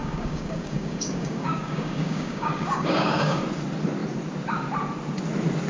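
A dog barking in the distance, short single barks every second or two. About two and a half seconds in, a louder rustling swish, like brush dragging past the camera.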